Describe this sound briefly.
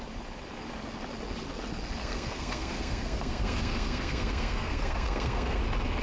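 Wind rushing over the microphone on a mountain bike as it rolls downhill, with scattered small clicks and rattles.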